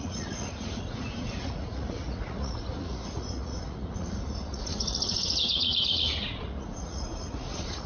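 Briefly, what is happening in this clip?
Outdoor birdsong.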